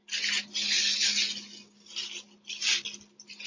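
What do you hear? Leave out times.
Thin plastic bag crinkling in repeated short bursts while chopped nuts are shaken out of it into a bowl of batter.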